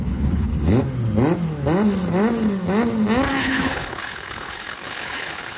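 K-series four-cylinder engine of an AWD Honda Civic drag car idling, then revving up and down about twice a second at the starting line. Near the middle it holds steady revs, and the car launches and pulls away down the strip.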